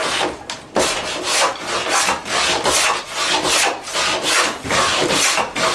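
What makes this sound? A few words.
hand plane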